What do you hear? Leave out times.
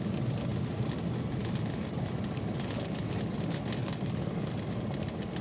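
Small single-engine propeller plane's engine running steadily, heard from inside the cockpit.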